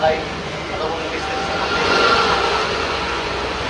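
A vehicle passing on the street, its engine and tyre noise swelling to its loudest a little after two seconds and then easing off, with a few words of a man's voice at the very start.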